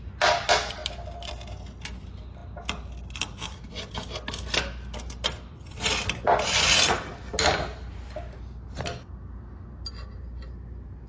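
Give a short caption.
A steel clutch pedal assembly being taken apart on a metal bench: irregular clanks, clicks and short rattles of metal parts and hand tools. The clatter comes in busy spells.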